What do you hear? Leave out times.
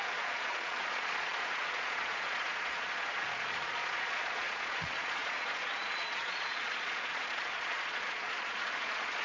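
Large theatre audience applauding, a dense, steady clapping that holds at one level throughout.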